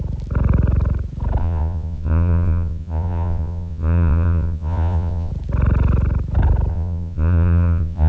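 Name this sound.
cat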